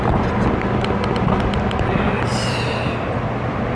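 Handling noise from a handheld camera being moved about: a quick run of small clicks and taps in the first couple of seconds, then a brief rustle, over a steady low hum.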